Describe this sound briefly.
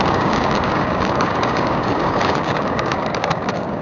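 Motorcycle engine running while riding, picked up by a handlebar-mounted camera, with road and wind noise.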